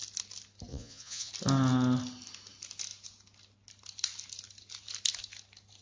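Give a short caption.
Plastic shrink-wrap on a sealed card deck crinkling and crackling as it is worked at to get it open.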